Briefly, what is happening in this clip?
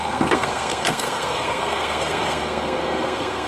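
Travel trailer entry door being unlatched and opened.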